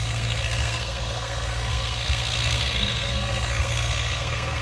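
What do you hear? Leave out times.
Old Belarus MTZ tractor's diesel engine running steadily under load as the tractor tills the soil.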